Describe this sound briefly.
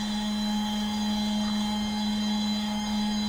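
Stepper motor driving a linear stage at a slow, constant jog feed, giving a steady hum with fainter higher tones above it.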